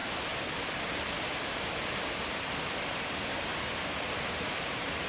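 Waterfall rushing steadily, an unbroken hiss of falling water that does not change.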